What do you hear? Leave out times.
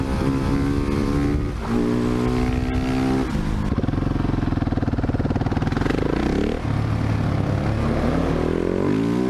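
Husqvarna 701 Supermoto's single-cylinder four-stroke engine under way, its pitch climbing as it accelerates and dropping back, over and over.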